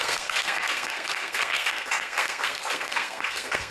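Audience applauding, many hands clapping densely together.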